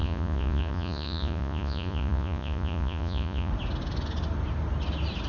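A small bird chirping in a long series of short high chirps, about three to four a second, with a short pause near the end, over a steady low background rumble.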